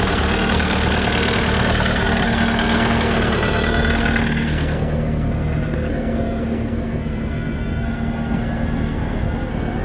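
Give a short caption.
Caterpillar 246D skid steer's diesel engine running at idle.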